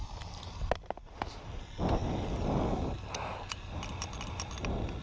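Wind buffeting the microphone in uneven rumbling gusts, with a few sharp clicks about half a second in and scattered clicks near the middle.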